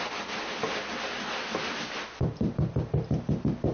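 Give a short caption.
Hand rubbing sand into deep-pile carpet: a continuous gritty scrubbing made of many quick strokes.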